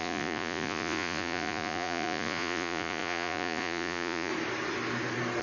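Shark vacuum cleaner running steadily with a constant whine as it sucks up wood-shaving pet bedding from a mat.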